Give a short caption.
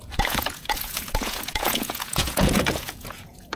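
Ice cubes tipped and shifted over fish in a styrofoam cooler, clinking and crunching in irregular bursts.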